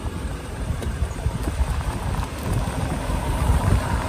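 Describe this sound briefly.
Gusty wind rumbling on the microphone over the hum of street traffic.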